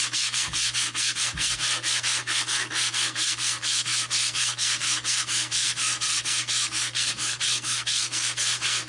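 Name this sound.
sandpaper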